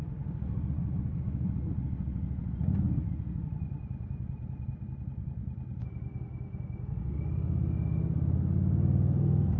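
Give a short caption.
Motorcycle engine running under way with wind and road noise, picked up by a microphone inside the rider's helmet.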